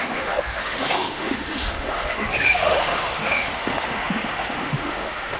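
Children wading through shallow seawater, their legs splashing and sloshing the water, with small waves lapping at the shore.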